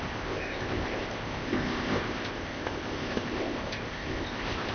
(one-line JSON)
{"title": "Lake Ekoln, Morga Hage, Uppsala, Sweden - beach at lake Ekoln on a sunny winter day", "date": "2020-01-19 12:31:00", "description": "splashing waves, wind, people walking along the beach, talking, laughing, jogging.\nrecorded with H2n, 2CH, handheld", "latitude": "59.76", "longitude": "17.64", "altitude": "17", "timezone": "Europe/Stockholm"}